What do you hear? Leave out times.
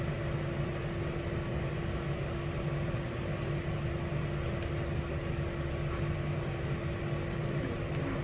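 A steady machine hum with a constant low tone, unchanging throughout, with a few faint light clicks over it.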